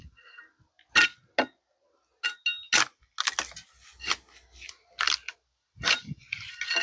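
Bark cracking and snapping as it is pried off a log with a bevelled hand tool: about a dozen sharp, irregular cracks and knocks, with a longer rasping stretch near the end.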